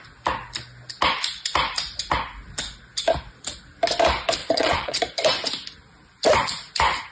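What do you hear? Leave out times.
Rope of green slime being sliced with a thin craft blade.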